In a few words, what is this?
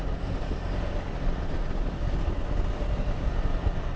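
motorcycle engine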